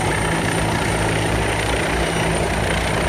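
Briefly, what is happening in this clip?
Helicopters running close by: a steady turbine-and-rotor hum with a low, even drone that does not change.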